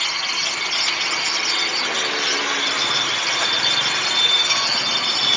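Samosas deep-frying in a large iron kadai of hot oil, the oil sizzling and crackling steadily.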